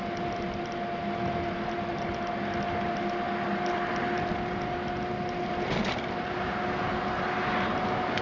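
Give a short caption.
Steady riding noise from a bicycle on the move.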